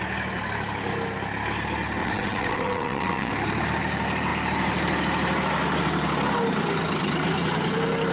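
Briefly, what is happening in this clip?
John Deere tractor's diesel engine running steadily under load as it pulls a cultivator through the soil.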